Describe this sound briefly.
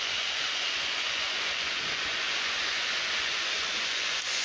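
Steam locomotive 3801, a NSW C38-class Pacific, standing with steam up: a steady hum with held tones over hiss.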